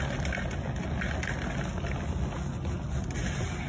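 Hands crushing and squeezing soft, powdery gym chalk: a steady soft crunching rub with a few crisp crackles in the first half.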